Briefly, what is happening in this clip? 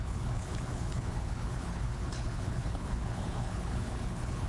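Steady low rumbling noise with a few faint clicks over it.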